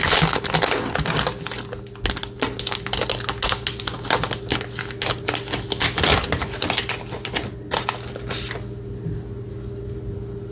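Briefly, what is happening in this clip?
Shiny plastic wrapper of a 2017 Topps Series 1 baseball card pack crinkling as it is torn open by hand, a rapid crackle.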